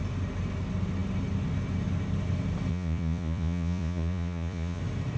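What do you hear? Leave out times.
Steady low rumble of indoor room noise with a faint, thin high whine over it.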